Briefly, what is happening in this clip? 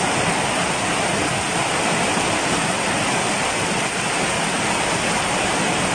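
Heavy rain falling steadily on a wet paved yard and garden foliage, an even continuous wash of drops splashing.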